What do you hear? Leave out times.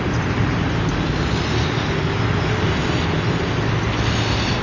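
Steady traffic noise from vehicles on a highway overpass: an even rumble and hiss with no single event standing out.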